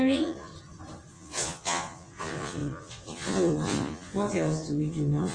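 Talking in a small room, with two short, sharp knocks about one and a half seconds in.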